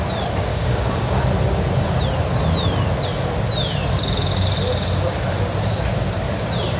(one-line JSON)
{"title": "Cl., Bogotá, Colombia - Ambiente Parque Cedro Golf", "date": "2021-05-16 08:00:00", "description": "In this ambience you can perceive the nature that surrounds the groups in the labyrinth behind the show place, a place full of lots of green areas.", "latitude": "4.73", "longitude": "-74.03", "altitude": "2579", "timezone": "America/Bogota"}